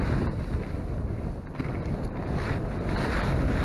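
Wind buffeting a small camera's microphone on an open ski slope, a steady low noise that flutters unevenly.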